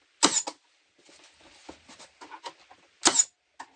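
Cordless nailer firing into the closet's wood framing: two loud, sharp shots, about half a second in and about three seconds in, with quieter knocks and handling noise between.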